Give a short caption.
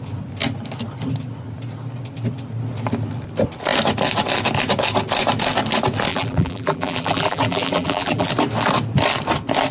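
Hands kneading, pressing and squeezing slime, making rapid crackling clicks and little wet pops.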